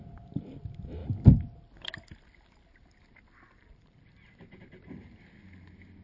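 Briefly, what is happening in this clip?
Underwater sound from a camera just below the surface at the side of a jet ski.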